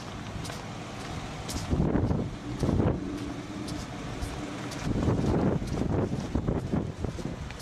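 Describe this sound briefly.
A car moving slowly along the road, with wind buffeting the microphone.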